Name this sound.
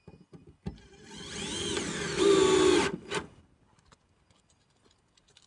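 chisel, cordless drill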